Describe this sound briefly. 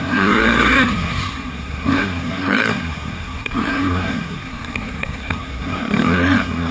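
Dirt bike engine revving up and falling back over and over under hard riding, with scattered clattering knocks from the bike over rough ground.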